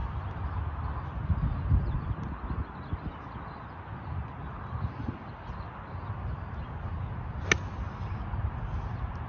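A golf club strikes a ball off the tee, one sharp click about seven and a half seconds in, over a low, uneven outdoor rumble.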